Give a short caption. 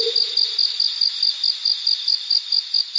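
Night-time ambience.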